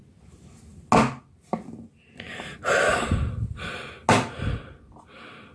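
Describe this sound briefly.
A series of separate sharp knocks, irregularly spaced.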